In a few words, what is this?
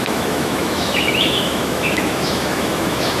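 bird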